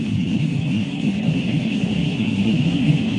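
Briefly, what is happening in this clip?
Steady rushing wind noise on an outdoor camera microphone, with a constant high hiss above it and no distinct events.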